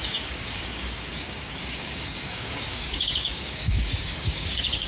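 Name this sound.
finch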